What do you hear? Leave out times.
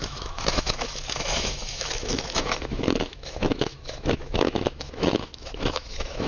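Hard ice cubes crunched between the teeth.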